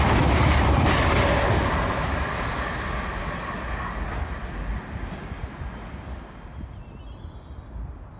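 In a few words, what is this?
train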